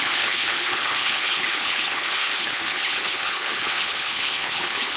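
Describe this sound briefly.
Chopped pak choi and onion sizzling as they are sautéed in a pot and stirred with a metal spoon.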